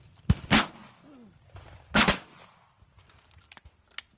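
Shotgun shots fired at birds overhead: two in quick succession within the first second, and another about two seconds in.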